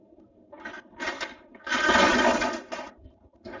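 A cardboard game box being handled and tipped onto its side, with the game pieces inside shifting and rattling. There are two short rattles about a second in, then a louder, longer one lasting about a second in the middle.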